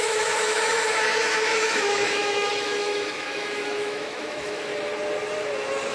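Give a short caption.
High-revving motorcycle engine running.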